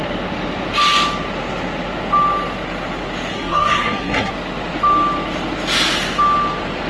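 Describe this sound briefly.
Volvo FH540 truck's diesel engine running, heard inside the cab.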